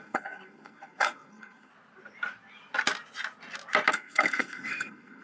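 Hard plastic clicks and clatter as an old plastic PC speaker casing is taken apart with a screwdriver: a single sharp click about half a second in, then a run of knocks and rattles between about two and a half and four and a half seconds in.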